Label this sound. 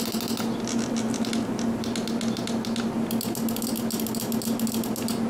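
mouse click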